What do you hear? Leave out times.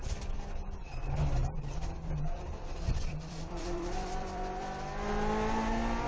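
Rally car engine heard from inside the cockpit, driven hard on a stage.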